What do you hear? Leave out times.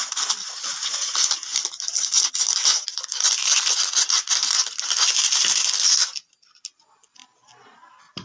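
Plastic snack wrappers crinkling and tearing open, with scissor snips through the packaging.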